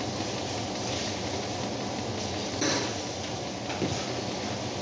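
A steady kitchen hum and hiss, with one sharp, ringing clink of kitchenware about two and a half seconds in and a lighter knock about a second later.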